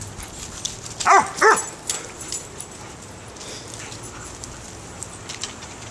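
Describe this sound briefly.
Dog barking in play.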